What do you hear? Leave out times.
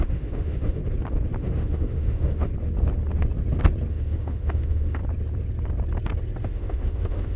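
Light biplane's propeller engine and wind rushing over the open cockpit on a low approach.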